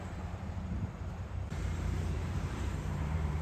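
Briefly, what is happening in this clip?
Diesel semi trucks passing at close range.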